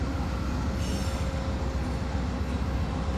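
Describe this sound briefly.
A string of Norfolk Southern diesel locomotives running light, with no cars behind them, passes close by: a steady heavy engine rumble and wheel noise on the rails.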